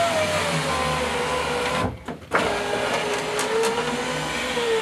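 Mazda MX-5 (Eunos Roadster) electric window motor and newly fitted regulator running with the door card off, a steady whine as the glass goes down for about two and a half seconds. After a brief pause it whines again as the glass comes back up, sagging slightly in pitch near the end. The test shows the replacement regulator working.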